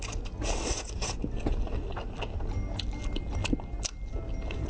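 Close-up eating sounds: spicy instant noodles slurped into the mouth about half a second in, then chewing with many small wet clicks.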